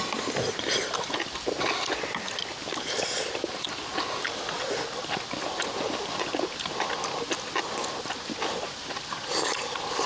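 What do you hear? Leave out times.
Several people eating: chewing and slurping hot stew and rice, with many quick clicks of chopsticks and spoons against stainless-steel bowls.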